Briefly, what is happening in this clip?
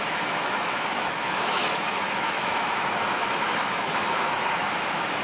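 Steady road noise inside a moving car on a busy highway: engine, tyres and wind blending into an even rush, with now and then a brief hiss from passing traffic.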